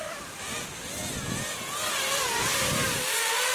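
Racing quadcopter's four Racerstar BR2205 2600KV brushless motors on a 4S battery, whining, the pitch rising and falling as the throttle changes.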